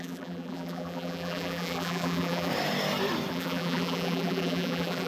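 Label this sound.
vehicle engine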